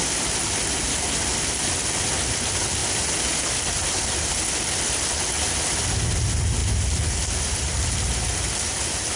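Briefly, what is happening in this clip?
Steady heavy rain with thunder rumbling low several times.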